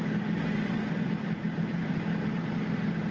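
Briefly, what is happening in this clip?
Helicopter in flight, heard from on board: a steady drone of rotor and engine with a faint, thin high whine over it.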